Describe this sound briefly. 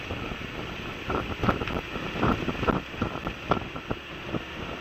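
Wind rushing and buffeting on the microphone of a camera mounted on a moving scooter, with many irregular gusty thumps, over the steady running noise of the ride.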